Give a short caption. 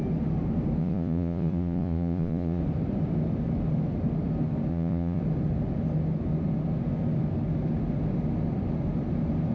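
Steady cabin noise inside an Airbus jet airliner in its climb after takeoff: the low drone of the jet engines and the rush of airflow, unbroken throughout.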